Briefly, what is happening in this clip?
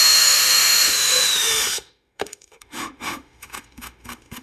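Cordless drill running with a twist bit boring through the top of a plastic bottle.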